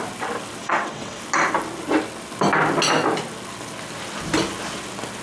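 Large metal spoon stirring thick quinoa risotto in a stainless steel pan, with about six sharp scrapes and knocks of the spoon against the pan over a faint sizzle from the hot pan.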